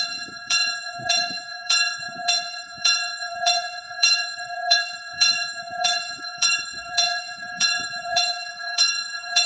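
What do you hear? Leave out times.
Small bronze church signal bell (sygnaturka) swinging and ringing.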